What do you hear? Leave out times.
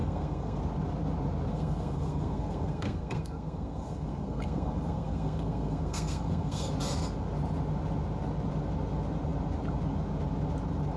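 A steady low machine hum, with scattered short crisp crackles and rustles of lettuce leaves being chewed and handled.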